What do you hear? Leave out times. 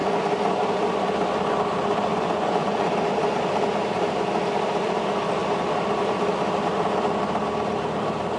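Interior sound of a 2002 Blue Bird CS transit bus under way: its Cummins ISL9 inline-six turbodiesel and Allison B400R automatic transmission running, with steady whining tones over road and body noise, rising and easing gently with the bus's speed.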